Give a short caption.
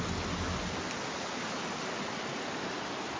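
Stream water rushing steadily over rocks, an even hiss.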